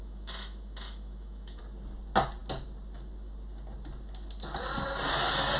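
Cordless electric screwdriver running for about a second and a half near the end, backing a case screw out, with two light clicks about halfway through.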